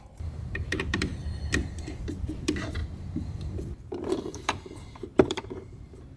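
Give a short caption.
Hands-on shop work on a motorcycle: a run of sharp clicks, knocks and rustles as plastic packaging, body panels and a hand tool on a battery terminal are handled.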